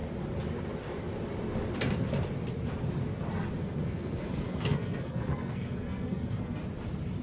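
Vintage tram running along its track, heard from inside the car: a steady low rumble with a few sharp clicks, about one and a half and four and a half seconds in.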